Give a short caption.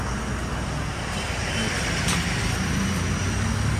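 Road traffic.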